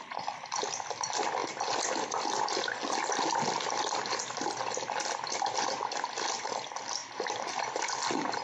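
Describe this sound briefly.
Wooden hand churn twirled in a steel bowl of cream, buttermilk and water, the liquid sloshing and splashing against the bowl.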